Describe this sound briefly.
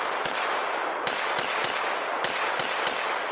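Arsenal Strike One Speed 9mm pistol: a couple of clicks as the slide is racked.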